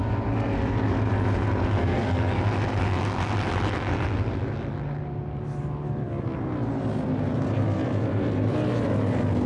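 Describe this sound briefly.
Pack of Harley-Davidson Road Glide and Indian Challenger racing baggers running at race pace, their big V-twin engines making a steady drone.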